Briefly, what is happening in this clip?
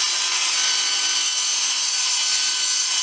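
Table saw running with a steady high-pitched whine while its blade is raised up through a plywood template from underneath, cutting a slot.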